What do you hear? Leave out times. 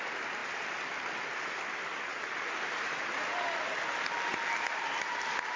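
A large audience applauding, a dense, sustained clapping that runs on without a break.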